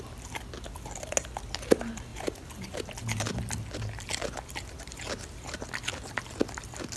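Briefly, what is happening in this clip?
A pit bull chewing a raw carrot.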